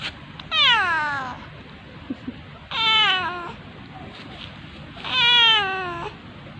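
Domestic cat meowing three times, each call under a second long, the first sliding down in pitch and the other two held more level.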